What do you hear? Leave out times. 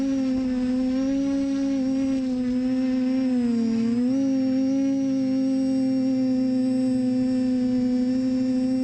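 TBS Discovery Pro quadcopter's motors and propellers buzzing with a steady pitched hum, heard close up from the camera on its frame.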